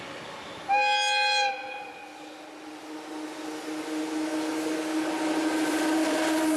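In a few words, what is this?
train horn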